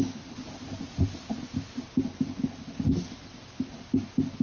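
A pencil drawing short lines on paper laid on a wooden table: irregular soft knocks about one or two a second, with a faint scratch of the lead now and then.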